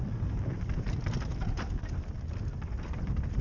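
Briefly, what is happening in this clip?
Wind buffeting the microphone over the rumble of a mountain bike running fast down a dirt trail, with scattered knocks and clattering as it goes over bumps.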